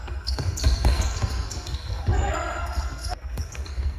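Futsal match play on an indoor hall court: the ball being kicked and bouncing off the floor in sharp knocks, with short high shoe squeaks, echoing in the hall. Players shout partway through.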